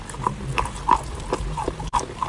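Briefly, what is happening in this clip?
Close-miked chewing and biting of soft wet chalk.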